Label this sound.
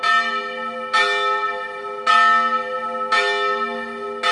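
church bell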